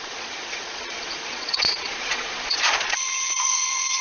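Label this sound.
drill press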